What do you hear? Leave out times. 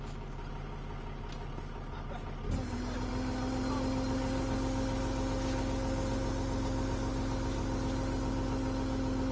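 A vehicle engine running steadily.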